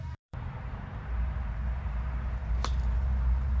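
Golf iron striking a ball: one sharp click about three seconds in, over a low steady rumble.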